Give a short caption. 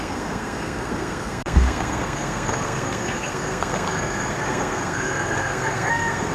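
Outdoor morning ambience: a steady rush of flowing water.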